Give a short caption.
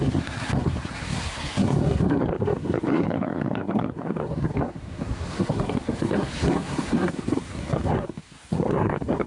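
Gusting wind buffeting the microphone over small waves washing onto a sand beach, the level rising and falling unevenly.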